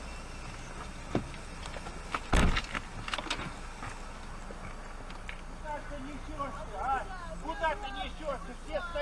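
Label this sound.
car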